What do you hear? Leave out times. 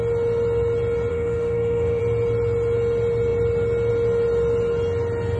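Westland Lynx Mk7 helicopter in flight, heard from inside the cockpit: a steady high whine over a low rumble.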